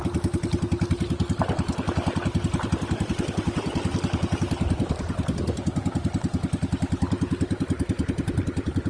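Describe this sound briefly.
Pumpboat engine running steadily at cruising speed with an even, rapid beat, towing a small boat along.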